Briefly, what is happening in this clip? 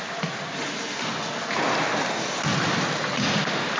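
Table tennis rally: the celluloid ball is clicking off the paddles and the table in a string of sharp, short knocks at an uneven pace.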